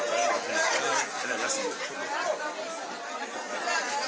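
Voices talking, several at once, in overlapping chatter.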